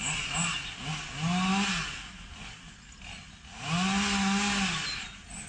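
Distant chainsaw revved twice, its pitch swelling up and falling back each time.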